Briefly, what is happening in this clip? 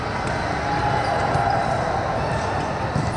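Busy sports-hall hubbub of many people talking at once.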